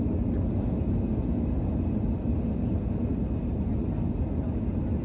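Steady airliner cabin noise of an Airbus A320-family jet: an even low rumble of engines and airflow, heard from a window seat, without change.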